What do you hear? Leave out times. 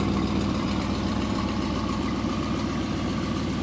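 A 1959 Chevrolet Impala's 348 big-block V8 with Tri-Power carburetion running.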